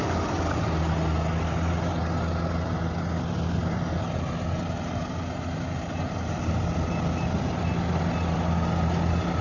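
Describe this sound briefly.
Tracked rice combine harvester's diesel engine running steadily at working speed, with the clatter of its cutting and threshing gear over a deep, even engine hum.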